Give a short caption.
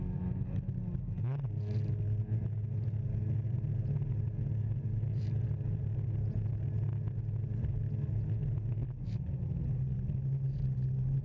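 Jet ski engine running hard, its pitch rising and falling as the throttle changes. Sharp slaps of the hull hitting the chop are heard throughout.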